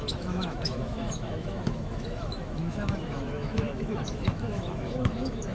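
A basketball bouncing on an outdoor hard court during play: irregular short thumps as it is dribbled and passed, the sharpest a little after four and a half seconds in, over the continuous chatter of a watching crowd.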